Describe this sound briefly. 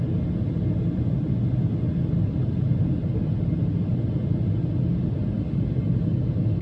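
Steady low cabin drone of a Boeing 777-300ER on approach: its GE90 engines and the airflow over the fuselage, heard from a window seat.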